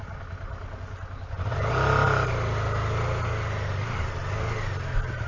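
Honda Deauville motorcycle's V-twin engine running low, then revving up about one and a half seconds in as the bike pulls away, and running on steadily under power.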